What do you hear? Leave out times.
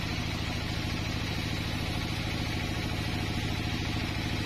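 Sawmill band saw running steadily as its blade rips lengthwise through a thick pine plank: a continuous low mechanical drone with the noise of the cut over it.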